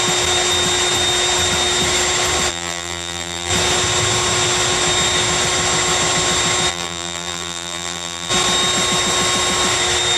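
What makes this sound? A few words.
cordless drill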